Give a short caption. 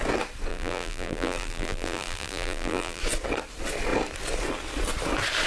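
A mouthful of shaved ice topped with milk powder being chewed, giving a loud, quick, uneven series of crunches.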